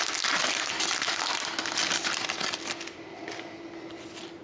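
Trading-card pack wrapper being torn open and crinkled by hand. The crackling is dense and loud for about the first three seconds, then thins to lighter, scattered rustles.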